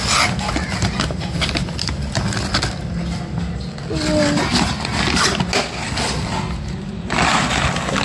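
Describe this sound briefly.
Brown kraft-paper mailer being crumpled and torn open by hand: an irregular crinkling and rustling, with a couple of sharper rips.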